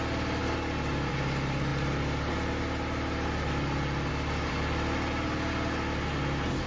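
Mazda RX-7 FC's 13B rotary engine idling steadily.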